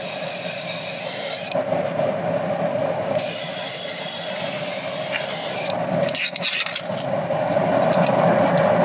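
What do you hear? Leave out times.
Double-action airbrush (Iwata HP-BCS Eclipse) spraying thinned paint.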